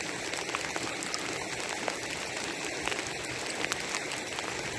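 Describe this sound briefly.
Steady hiss of water peppered with fine ticks.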